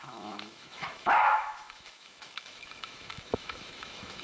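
A Havanese dog gives one sharp bark about a second in, barking on cue to count out the answer to a sum. Faint small clicks follow.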